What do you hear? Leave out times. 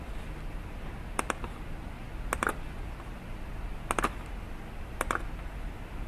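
Computer mouse button clicking, about ten irregularly spaced clicks, many heard as a quick double tick of press and release.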